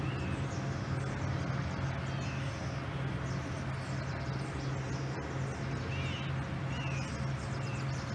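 Steady low drone of the idling jet engines of a VC-25A (Boeing 747) as it taxis, with small birds chirping briefly every second or two over it.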